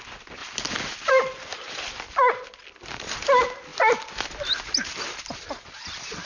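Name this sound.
dog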